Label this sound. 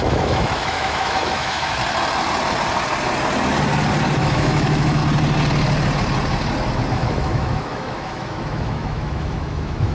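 fire engine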